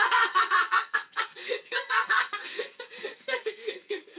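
A person laughing in quick, choppy bursts, loudest in the first couple of seconds, while a puppy play-bites a hand.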